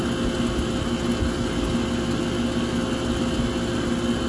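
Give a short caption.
2001 York 2-ton air conditioner running steadily: a continuous hum with several held tones over a low rumble, unchanging throughout.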